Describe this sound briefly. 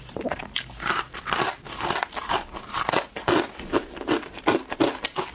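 Dried vegetable chips crunching and crackling, close up, as they are bitten and chewed, with crisp bites in quick succession.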